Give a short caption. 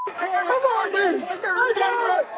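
A censor bleep.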